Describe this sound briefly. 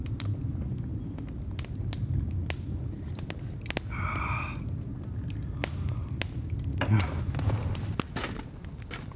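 Wood campfire crackling, with sharp irregular pops scattered throughout over a steady low rumble.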